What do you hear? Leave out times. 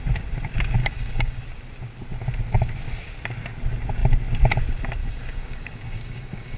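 Wind buffeting the microphone of a skier's camera during a downhill run, a heavy low rumble, with skis scraping and hissing over packed snow, swelling and fading through the turns.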